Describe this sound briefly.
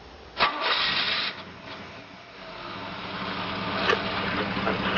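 Vehicle engine starting.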